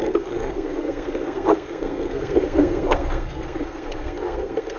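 Heavy rain falling on a vehicle's roof and windscreen, heard from inside the cabin as a steady dense patter with a few sharper taps.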